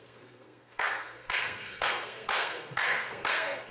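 Steady, evenly spaced hand claps, about two a second, beginning about a second in: seven sharp claps in a row in a hall.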